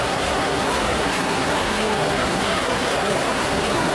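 Heavy rain pouring steadily, splashing onto a wet tiled porch floor: an even, unbroken hiss.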